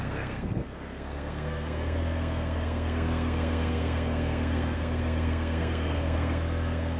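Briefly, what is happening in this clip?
Yamaha ATV engine running under throttle as the quad rides a trail.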